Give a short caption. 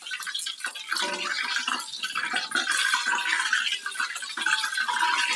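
Hot oil in a wok sizzling and crackling as fried chicken pieces drain in a wire spider strainer held over it, with a few light spatula contacts.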